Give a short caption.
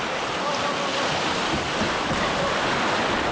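Rushing river water from a rapid close around a canoe, with wind buffeting the microphone.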